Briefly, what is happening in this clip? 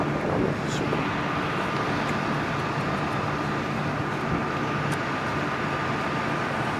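City street traffic: a steady wash of road noise from cars.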